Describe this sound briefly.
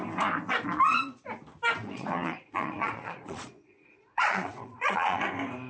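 Two giant schnauzer puppies play-fighting.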